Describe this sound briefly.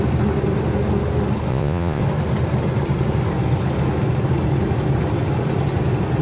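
Combine harvester's diesel engine and machinery running steadily as it cuts wheat, heard from inside the operator's cab: a constant loud drone with a steady low hum.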